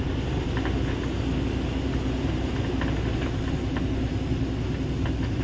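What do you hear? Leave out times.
Truck engine running and road noise inside the cab while driving: a steady low rumble with a faint steady hum and a few light rattles.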